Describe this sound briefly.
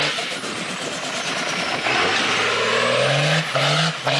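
Cummins diesel engine in a Dodge Ram pickup held at high revs during a burnout, a steady high drone with the rear tyres spinning.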